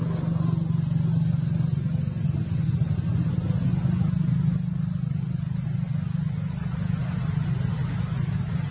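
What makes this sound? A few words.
engine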